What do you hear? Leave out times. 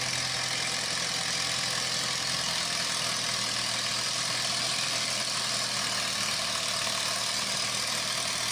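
Minneapolis-Moline classic pulling tractor's engine running steadily at low speed, with no revving.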